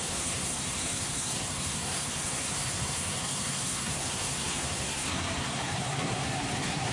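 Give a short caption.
Large band sawmill running and its blade sawing through a log: a steady machine drone under a dense high hiss of cutting.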